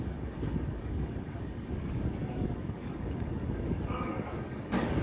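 Passenger train coach rolling slowly through a station, a steady low rumble of wheels and running gear heard from aboard the coach. It grows louder near the end.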